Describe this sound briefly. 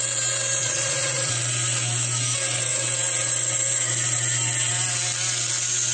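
Bandsaw motor running with a steady low hum, with a few light clicks of handling.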